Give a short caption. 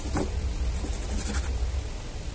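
Kitchen knife slicing raw beef on a wooden chopping board.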